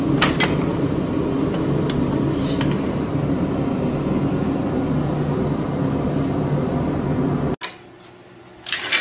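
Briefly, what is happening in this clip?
A forge running with a steady, loud rush, with a dozen or so sharp clicks and taps scattered through it.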